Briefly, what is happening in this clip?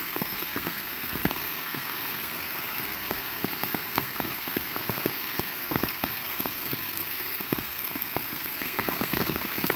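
Heavy rain falling steadily, with a dense patter of close drops striking surfaces.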